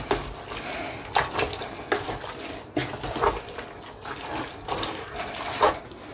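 A spoon stirring thick, wet leafy soup in a stainless steel pot: soft wet squelching and sloshing, with irregular light knocks of the spoon against the pot.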